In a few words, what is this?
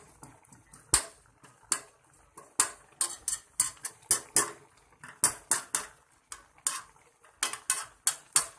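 spoon and pan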